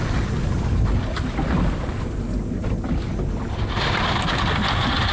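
Wind buffeting the microphone over the steady rush of sea water around a boat, a little louder about two-thirds of the way through.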